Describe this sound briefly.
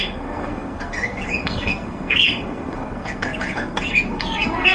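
Budgerigar chirping and squawking in short, irregular calls, with a few sharper, louder squawks scattered among them.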